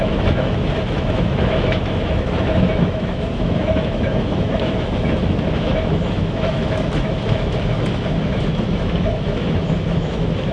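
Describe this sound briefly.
Manx Electric Railway Vestibuled Saloon No.6, an electric tramcar, running along the track, heard from inside the car: a steady rumble and whine with repeated clickety-clack clicks of the wheels over the rail joints.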